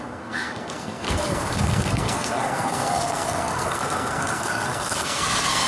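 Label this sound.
garden hose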